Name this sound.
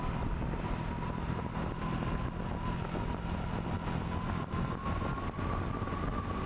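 vehicle engine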